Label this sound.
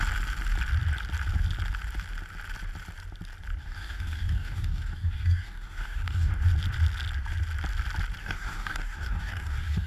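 wind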